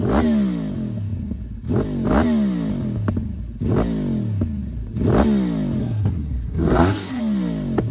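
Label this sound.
motorcycle engine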